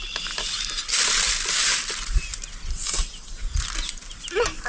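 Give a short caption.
Outdoor handling sounds as wild green stalks are sorted between a metal pot and an aluminium tray: scattered clicks and knocks.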